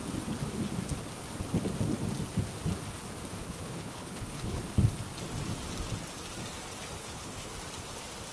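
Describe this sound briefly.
Heavy rain falling steadily while a roll of thunder rumbles and crackles.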